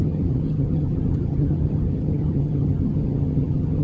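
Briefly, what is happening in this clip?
Steady cabin noise of an Airbus A319 in flight, heard from a window seat beside the wing: a constant low rumble of engines and rushing air that does not change.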